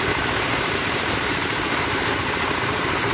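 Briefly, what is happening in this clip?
Engine-driven corn sheller running steadily, its small stationary engine droning under the rattle of the threshing drum stripping cobs.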